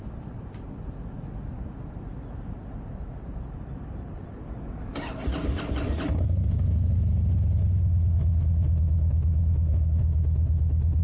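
2007 Harley-Davidson FXDC Dyna Super Glide's Twin Cam 96 V-twin being started: about halfway through, the electric starter cranks for about a second, then the engine catches and settles into a loud, steady idle. Before that there is only a steady low background rumble.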